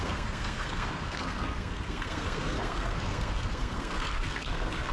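River water running steadily in a broad, shallow, rippling channel, a continuous rushing hiss, with wind rumbling on the microphone.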